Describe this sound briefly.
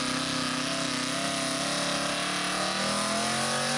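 Pickup truck engine running at high revs under full load as it drags a weight-transfer pulling sled, with dirt spraying from the tyres.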